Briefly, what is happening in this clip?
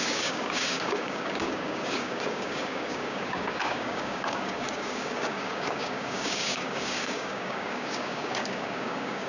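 A Mercedes-Benz engine's plastic airbox and rubber intake duct being fitted back into place by hand: scattered clicks and knocks of hard plastic, with a few short scraping rubs, over a steady background noise.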